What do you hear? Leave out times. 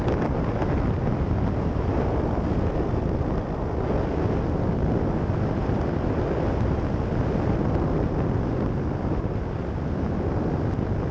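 Yamaha YS125 single-cylinder four-stroke motorcycle with a LeoVince aftermarket exhaust running steadily on the road, heard together with heavy wind noise on the helmet-mounted microphone.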